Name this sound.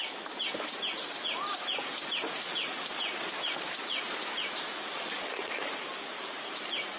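bird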